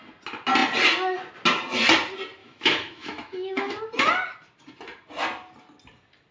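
Metal kitchen utensils clattering: an idli stand's plates and a ladle knocked and set against steel pots in a series of irregular clinks, some of them ringing. The strikes thin out near the end.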